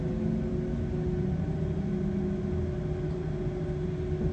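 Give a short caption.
Inside a Mercedes-Benz O405N2 city bus under way.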